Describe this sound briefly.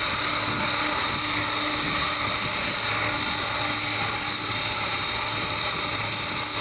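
Boeing 747 Dreamlifter's four Pratt & Whitney PW4062 turbofan engines running at taxi power as the jet taxis close by: loud, steady jet noise with a high-pitched whine over it.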